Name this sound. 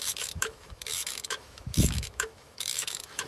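ratchet wrench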